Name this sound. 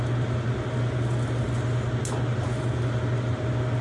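fan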